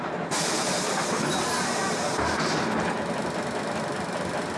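Jelcz 120M city bus's pneumatic doors opening: a sudden hiss of released air about half a second in, then a loud clunk about two and a half seconds in as the door leaves swing fully open.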